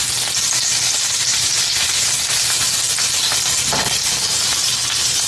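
Shrimp sizzling in butter in a frying pan: a steady crackling hiss. A few light clicks of metal tongs against the pan, the clearest about three and a half seconds in and another near the end.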